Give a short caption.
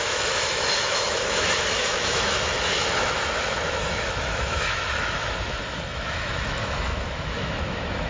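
Boeing 757's twin jet engines spooling up for takeoff.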